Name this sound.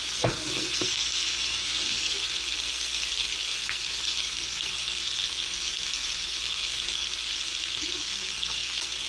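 frying food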